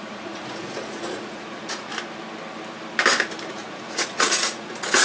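Metal cutlery clinking and rattling in several short bursts, the loudest near the end, as a clean spoon is picked out.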